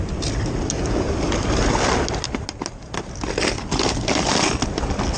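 Clear plastic tackle boxes being handled in a fabric shoulder bag: irregular clicks and plastic clatter as the boxes are lifted out and slid back in, busiest and loudest in the second half, with some crinkling rustle.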